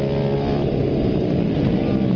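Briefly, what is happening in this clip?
Stock 140 cc four-stroke single-cylinder pit bike engine racing flat out, heard onboard, its revs rising and falling over and over through gear changes and corners.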